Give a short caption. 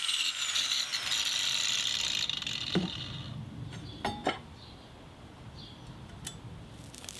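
Hammer blows on hot leaf-spring steel on the anvil.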